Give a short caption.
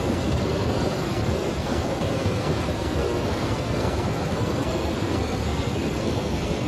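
Mountain river rushing over and between boulders: a loud, steady rush of white water.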